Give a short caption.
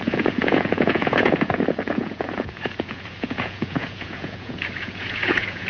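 Horses galloping.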